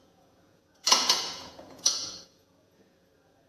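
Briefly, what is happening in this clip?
China cups and saucers and a glass cup clinking against each other and the wooden shelf as they are moved and set down.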